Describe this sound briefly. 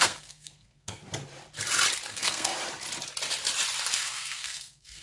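Silicone-coated baking parchment rustling and crinkling as its edges are snipped with scissors and the paper is pressed into a cake tin. The rustles come in irregular bursts, with short quiet pauses.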